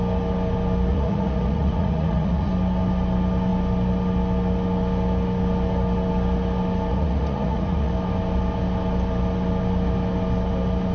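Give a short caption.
Steady cabin drone of a Bombardier CRJ700's rear-mounted GE CF34 turbofan engines, heard from inside the cabin: an even hum with several held whining tones that neither rise nor fall.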